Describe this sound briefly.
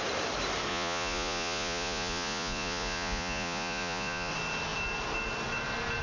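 Road traffic passing.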